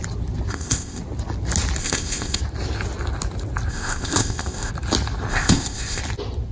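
Gritty scraping and rubbing of a small Hot Wheels toy car part worked by hand against a cutting mat, with about eight sharp, irregular clicks over a low steady hum. The scraping stops about six seconds in.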